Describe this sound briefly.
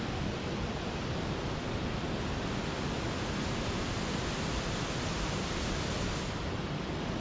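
Large waterfall in full flow: a steady, loud rush of falling water.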